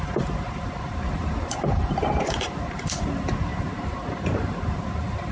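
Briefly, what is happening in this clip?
Light clicks and knocks of a paint spray gun being handled and set down on a work board, with a few short rustles, over a faint steady hum.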